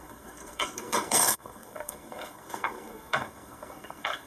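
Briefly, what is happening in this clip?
Irregular metallic clicks and clinks from hands working on a Mamod toy steam locomotive while its burner is lit.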